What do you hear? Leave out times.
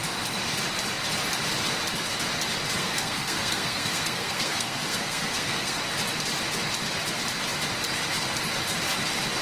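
Line-shaft machine shop running under steam power: overhead shafting, flat belts and a belt-driven lathe turn with a steady clattering rumble and a thin, steady high tone, unchanged throughout.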